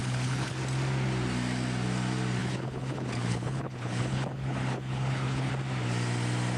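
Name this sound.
skid steer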